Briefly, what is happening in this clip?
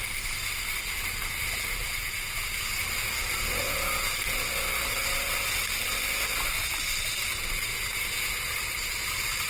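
BMW GS parallel-twin motorcycle ridden along a wet gravel track, picked up by a helmet-mounted camera as a steady low rumble of engine and wind with tyre noise. One sharp knock comes late on.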